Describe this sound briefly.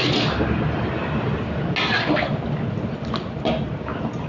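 Metal spatula scraping and clinking against a wok while stirring a coconut-milk curry, the thin liquid sloshing. Several separate strokes.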